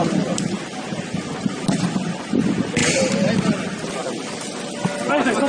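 A football is struck once, hard, about one and a half seconds in, giving a single sharp thump. Faint shouts of players on the pitch are heard around it.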